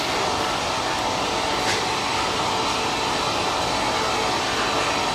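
BG 35-55 track-chain canter machine with its circular saws running and a log feeding through it: a steady, loud machine whirr with no letup. One brief click about one and a half seconds in.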